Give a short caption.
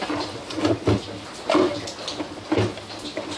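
Clicks and knocks of a car stereo head unit and its metal side mounting brackets being handled and set down on a workbench.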